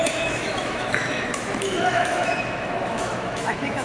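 Badminton rally: sharp racket strikes on the shuttlecock and short shoe squeaks on the court floor, over the murmur of spectators talking.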